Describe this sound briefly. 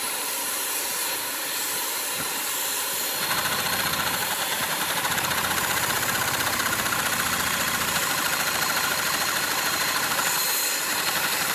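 Steady loud rush of air from a hose nozzle held to a Lego two-cylinder butterfly-valve engine, driving it.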